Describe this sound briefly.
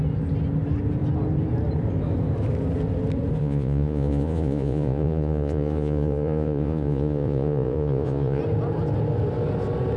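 Several motorcycle-engined dwarf race cars running laps together on a dirt oval. Their engines drone in overlapping pitches that rise and fall as the cars go round.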